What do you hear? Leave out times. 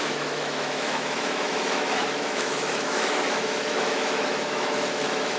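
The yacht's inboard engine runs with a steady hum while under way.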